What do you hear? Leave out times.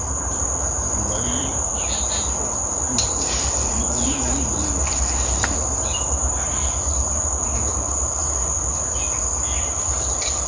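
Steady high-pitched drone of insects in the undergrowth, unbroken throughout.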